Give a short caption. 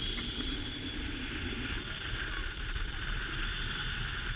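Zip-line trolley pulleys running along the steel cable: a steady high whine and hiss over wind rumble on the microphone.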